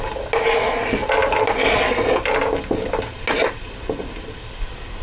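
Kitchen utensils and cookware clinking and knocking against each other and the counter, with a few sharp knocks about half a second, two seconds and three and a half seconds in.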